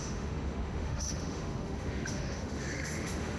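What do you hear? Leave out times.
A family of smooth-coated otters squeaking and chirping as they swim: many short, high, falling squeaks, some overlapping, over a steady low rumble.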